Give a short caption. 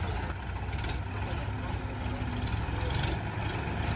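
Swaraj 963 FE tractor's three-cylinder diesel engine running steadily as it drives the lowered front loader bucket into ploughed soil, with a couple of faint knocks.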